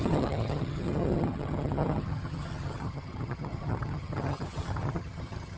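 Wind buffeting the microphone of a phone held on a moving scooter, a heavy low rumble that surges in uneven gusts.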